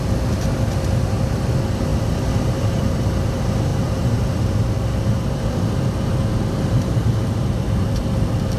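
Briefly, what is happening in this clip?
Cessna 208 Caravan's turboprop engine and propeller running steadily during the landing approach, heard inside the cockpit as a constant low rumble with a steady tone above it.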